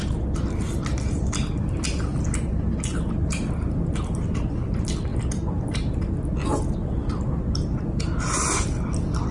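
Close-up mouth sounds of a person eating noodles: chewing with many small wet clicks, and two short slurps, about eight and a half seconds in and again near the end.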